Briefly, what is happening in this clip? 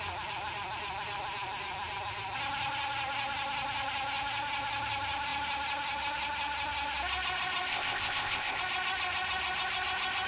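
A small drill whines steadily at high speed as it bores a pilot hole into a broken VANOS adjustment-unit mounting bolt, for a screw extractor.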